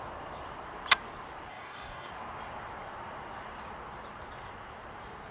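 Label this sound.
outdoor ambience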